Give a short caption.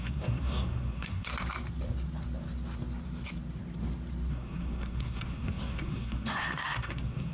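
Small metal clicks and short scrapes of a sealed go-kart axle bearing being pushed and twisted by hand into its cassette housing.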